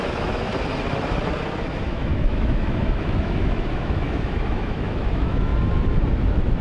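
Military helicopter flying overhead and moving away, its rotor and engine noise steady and gradually losing its high end, with wind buffeting the microphone.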